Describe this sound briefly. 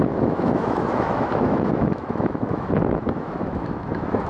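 Wind rushing and buffeting on the microphone of a camera on a moving bicycle, a dense irregular rumble.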